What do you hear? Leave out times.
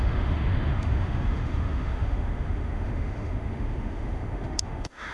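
Boeing 737-800's twin CFM56-7B turbofans at takeoff thrust as the airliner climbs away: a deep, steady jet rumble that slowly fades.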